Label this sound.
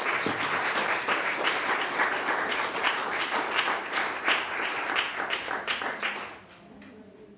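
applause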